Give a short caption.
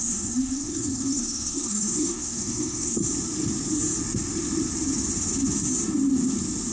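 A steady, high-pitched, slightly pulsing chirring of insects, typical of crickets, over a low rumble.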